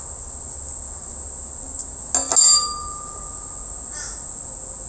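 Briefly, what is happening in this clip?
Needle-nose pliers bending thin metal wire: faint small ticks.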